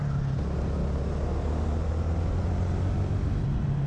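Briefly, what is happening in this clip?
VT250 rental go-kart engine recorded onboard, running hard at a constant high level.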